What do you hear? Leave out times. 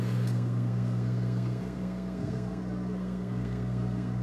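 Steady low electric hum of an industrial sewing machine motor running idle, with light rustling and small clicks as fabric is handled.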